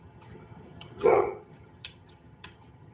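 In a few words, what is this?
dog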